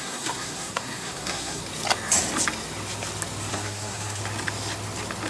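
Bernese Mountain Dog puppies scuffling as they wrestle and chew on each other: scattered small clicks, ticks and rustles of paws, teeth and bodies on wood shavings. A low steady hum comes in about halfway through.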